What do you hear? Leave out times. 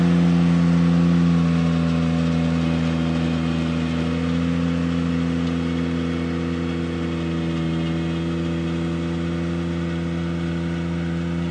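Ventrac 4520 compact tractor's engine running steadily under load while its power rake churns through gravel and grass roots.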